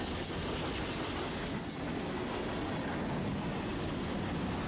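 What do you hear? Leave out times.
Freight train cars (tank cars, boxcars and covered hoppers) rolling past close by: steady, loud wheel-on-rail noise with an on-and-off high-pitched squeal from the wheels.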